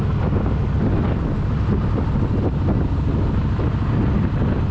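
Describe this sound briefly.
Cruiser motorcycle engine running steadily while riding at road speed, with wind buffeting the handlebar-mounted microphone.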